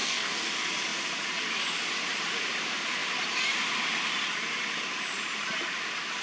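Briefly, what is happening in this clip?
Steady forest background noise: an even hiss with no distinct event in it.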